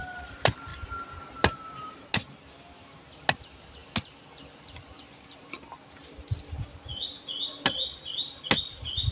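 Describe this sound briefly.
A blade chopping cassava stems into short planting cuttings.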